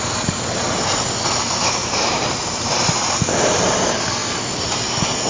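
Aerosol spray can spraying paint in a steady hiss.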